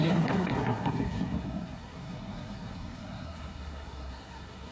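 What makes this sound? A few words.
car engine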